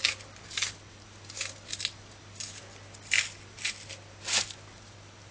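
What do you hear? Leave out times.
Kitchen knife cutting and scraping the peel off green bananas: a string of short, sharp cuts.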